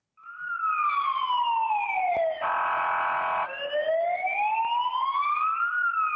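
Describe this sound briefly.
Police patrol car siren in a slow wail.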